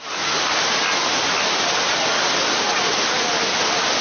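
A steady, even rushing noise like running or falling water, with faint short sounds scattered behind it.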